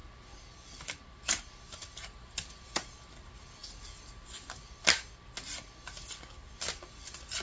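Tarot cards being shuffled and handled: irregular soft clicks and flicks of the cards, the sharpest about five seconds in.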